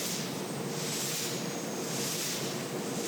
Umeå. Holmsund wind turbine
Wind turbine #1